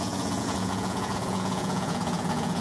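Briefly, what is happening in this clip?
Johnson Ocean Runner 225 V6 two-stroke outboard running steadily with its cowling off, just after a carburetor rebuild and a new VRO fuel pump hose.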